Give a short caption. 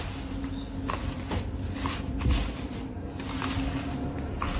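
A hand rubbing and squeezing ground rice flour and sugar together in a bowl.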